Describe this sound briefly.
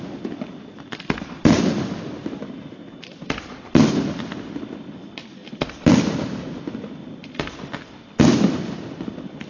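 Aerial firework shells bursting overhead.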